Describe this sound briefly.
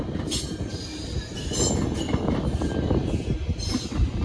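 GO Transit bilevel passenger coaches rolling past close by: a steady low rumble of steel wheels on rail, with short high-pitched wheel squeals several times.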